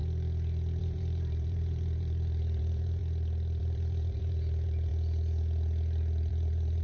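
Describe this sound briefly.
Honda City's four-cylinder engine running at a steady speed through an aftermarket muffler and quad exhaust tips, a deep, even exhaust drone with no revving.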